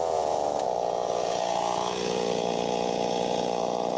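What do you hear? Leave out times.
Ported Stihl 026 two-stroke chainsaw cutting a silver maple log.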